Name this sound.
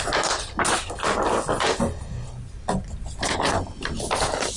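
handling noise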